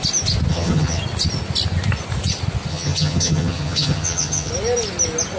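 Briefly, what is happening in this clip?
Small birds chirping: many short, high calls repeating all through, faint. A low rumble comes and goes now and then.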